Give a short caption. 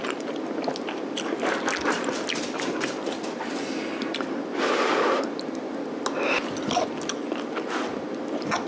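Someone eating a tofu rice bowl: a metal spoon clinking and scraping against a ceramic bowl, with chewing in between. Many sharp little clinks are scattered throughout, with a few louder scrapes now and then.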